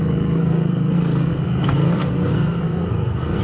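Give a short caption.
A steady low motor rumble, with a few short clicks and brief rustling noises.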